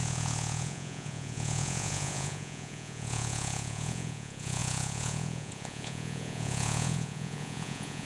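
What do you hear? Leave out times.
Suzuki Samurai 4x4's engine revving in repeated surges as it crawls over rutted ground.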